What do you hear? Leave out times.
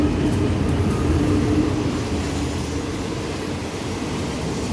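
Diesel-hauled passenger train pulling in.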